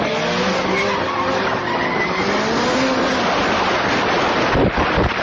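Cars driven hard in traffic: an engine revving up and down, its pitch wavering from about half a second in until about three and a half seconds in, over a steady rush of wind and road noise. Low thumps of wind buffeting the microphone come near the end.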